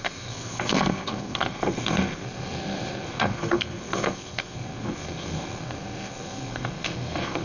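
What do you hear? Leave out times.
Small clicks and rattles of a thread tap in a metal tap wrench being handled and turned while threading a plastic Loc-Line nozzle.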